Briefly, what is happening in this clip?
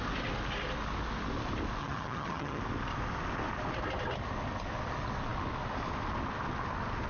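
Wind rumbling on an action camera's microphone while cycling, over road and traffic noise.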